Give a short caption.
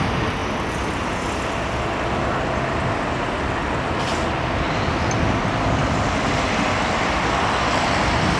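Road traffic: cars, vans and light trucks driving past and running in a slow queue, with steady engine and tyre noise.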